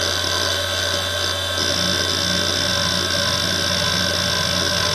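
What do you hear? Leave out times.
Fujitsu MPB3021AT hard drive seeking continuously under the hdmotion head-movement test: a rapid, repeating chatter of the head actuator over the steady hum of the spinning platters.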